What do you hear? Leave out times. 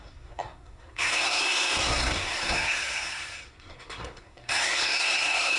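Corded electric drill run in two bursts into a wooden board.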